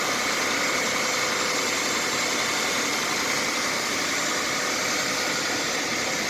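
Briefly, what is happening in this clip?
John Deere 9470RX four-track tractor's diesel engine running steadily as the tractor drives and turns.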